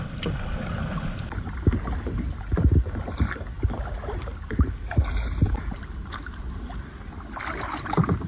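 Kayak paddle strokes dipping and splashing in the water, a few sharper splashes and knocks standing out, with a faint steady high insect drone starting about one and a half seconds in.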